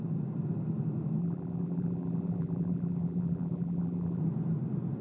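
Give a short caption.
Cabin noise of a passenger aircraft in flight: a steady, unbroken drone of engines and rushing air with a low hum.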